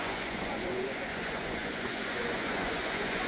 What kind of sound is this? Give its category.
Soundscapes > Nature